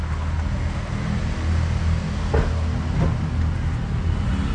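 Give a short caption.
Vehicle engine idling steadily, a low even rumble.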